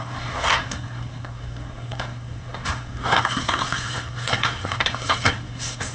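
A sheet of paper being folded and creased by hand: scattered short rustles and crinkles as it is handled and pressed flat on a table, the sharpest about half a second in.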